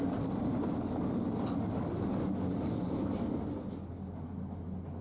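Narrow-gauge passenger train running, heard from aboard: a steady rumble of the carriage on the rails with a few wheel clicks. A high rushing hiss drops away about four seconds in.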